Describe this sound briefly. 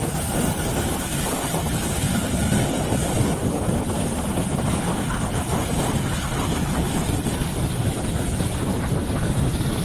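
Tandem-rotor CH-47 Chinook helicopters running on the ground and hovering: a steady, loud wash of rotor beat and turbine engine noise.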